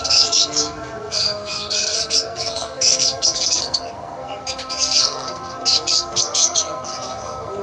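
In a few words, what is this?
lovebird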